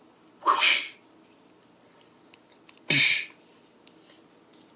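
A person sneezing twice, about two and a half seconds apart, each a short sharp burst. Faint clicks from a small plastic action figure being handled come in between.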